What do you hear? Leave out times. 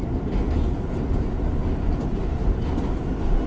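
An R46 subway car heard from inside, running through the tunnel: a steady rumble of wheels on rail, with light clatter from the track.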